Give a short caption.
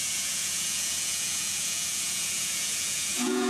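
Live-steam model Mikado (2-8-2) locomotive standing with a steady steam hiss.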